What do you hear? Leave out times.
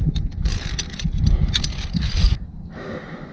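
Via ferrata climbing gear clinking and jangling, metal carabiners and lanyard hardware, with scraping and rustling.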